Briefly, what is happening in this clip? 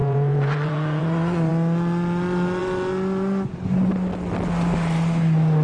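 Nissan 200SX engine running loud through a straight vertical exhaust stack (a "fart cannon") poking up through the hood.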